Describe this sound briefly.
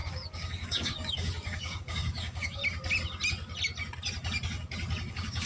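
A brood of black francolin chicks peeping without pause: many high, short, falling cheeps overlapping, over a steady low hum.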